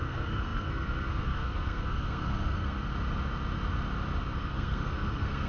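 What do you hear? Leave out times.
2021 Indian Scout Bobber Twenty's V-twin engine running steadily at a slow cruise, mixed with wind and road noise.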